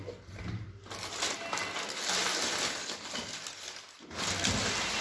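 Crumpled tissue paper and paper packaging crinkling and rustling as shoes are lifted out of their box and the stuffing paper is pulled from them, with a short pause a little after four seconds in.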